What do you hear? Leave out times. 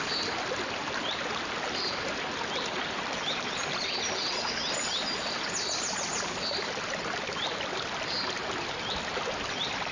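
A small mountain stream runs and splashes over rocks in a steady rush.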